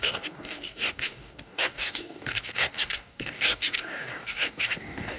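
Sandpaper rubbed by hand over a wooden board and into its drilled holes in short, quick, irregular scratching strokes, smoothing off the sharp edges.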